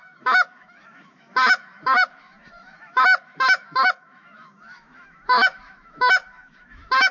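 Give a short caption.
Geese honking.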